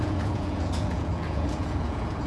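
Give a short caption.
Scania K94UB bus with a 9-litre Scania DC9 six-cylinder diesel and ZF five-speed automatic, heard from on board while under way: a steady engine and road rumble.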